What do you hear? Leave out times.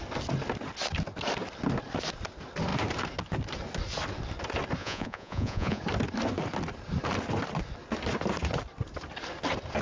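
Heavy hardwood log rounds being pushed and dropped off a pickup truck's bed: a busy run of irregular wooden thuds and knocks as they hit the ground, with scraping as they slide along the bed.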